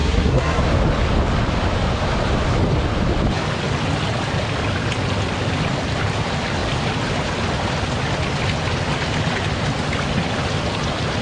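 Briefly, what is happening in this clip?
Heavy water gushing and splashing: a steady rush of water pouring from a large outlet pipe and over a sluice into concrete eel tanks.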